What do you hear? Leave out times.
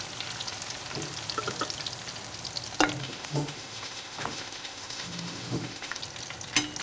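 Eggplant pieces frying in hot oil in a pan: a steady sizzle with scattered crackling pops and occasional sharp clicks.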